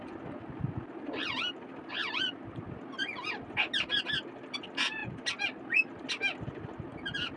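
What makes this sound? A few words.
bird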